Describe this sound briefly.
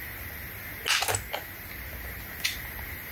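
Steel saw chain being handled and fitted onto a chainsaw guide bar: irregular light metallic clinks and rattles of the chain links, a few louder clacks among them.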